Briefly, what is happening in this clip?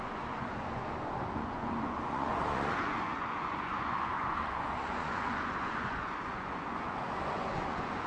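Road traffic on a busy city street: cars passing one after another in a steady wash of tyre and engine noise.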